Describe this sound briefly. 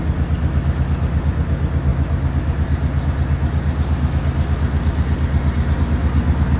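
Diesel locomotive engine running with a steady low throb, growing gradually louder as the train approaches slowly.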